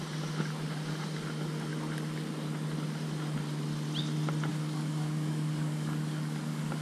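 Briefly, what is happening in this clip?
A steady low mechanical hum, like a distant motor.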